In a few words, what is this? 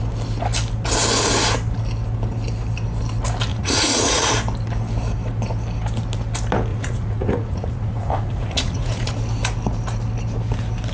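slurping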